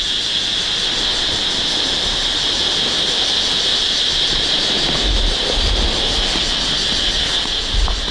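Steady high-pitched insect chorus, a continuous even buzz, with a few low bumps about halfway through and near the end.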